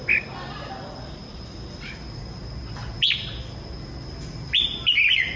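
Caged red-whiskered bulbuls giving short, sharp chirps: one about a third of a second in, a louder one about three seconds in, and a quick cluster of several near the end.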